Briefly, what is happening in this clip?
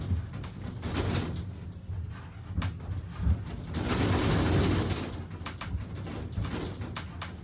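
Funicular cabin running along its track, heard from inside.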